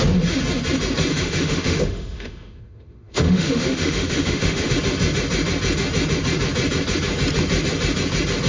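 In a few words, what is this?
car engine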